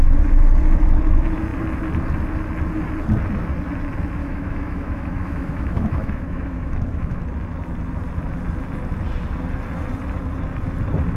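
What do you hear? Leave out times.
Bicycle rolling over a paved stone street: a steady rumble and rattle from the tyres and frame, with a few soft knocks from bumps.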